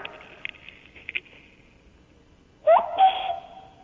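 A man imitating a cuckoo's call by blowing a whistle-like note through his hands or mouth, heard over a telephone line. One call comes about three seconds in: a short rising note that settles into a steady held tone, with breathy noise. Faint clicks on the line come before it.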